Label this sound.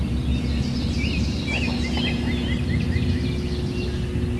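wild turkey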